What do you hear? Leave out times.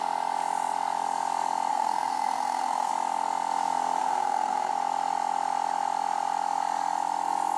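12 V DC twin-cylinder portable air compressor running steadily while inflating a bicycle tyre, with a strong steady whine and motor hum.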